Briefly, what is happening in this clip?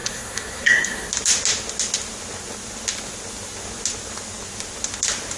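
Wood logs burning on a fireplace grate, crackling in sharp, irregular snaps over a quiet background.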